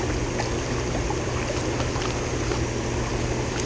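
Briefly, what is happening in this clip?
Steady low hum under an even wash of water noise, with a few faint ticks scattered through it.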